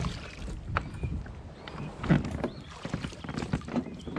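A person climbing into a plastic sit-on-top fishing kayak in shallow water: irregular knocks and bumps against the hull over water sloshing, with one louder thump about halfway through.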